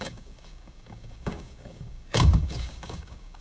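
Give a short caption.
Side trim pieces of a Porsche 981's center console being pulled off and handled by hand: a series of sharp clicks and knocks.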